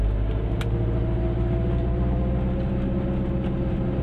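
Car driving slowly, its engine and tyre noise heard from inside the cabin as a steady low drone, the engine note creeping up slightly in pitch. A single sharp click about a second in.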